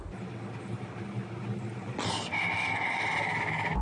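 A woman gagging, a strained open-mouthed throat noise, as a cotton swab is rubbed over the back of her throat for a COVID-19 throat sample; the gag reflex is setting in. It starts about halfway through, after a quiet first half.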